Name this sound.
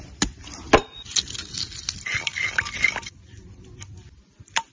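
wooden bowl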